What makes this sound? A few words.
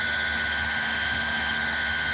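jet engine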